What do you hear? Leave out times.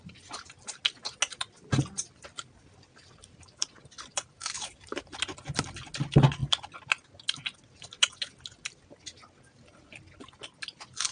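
A person chewing and biting paratha with potato curry close to the microphone: irregular soft smacking and crunching mouth sounds.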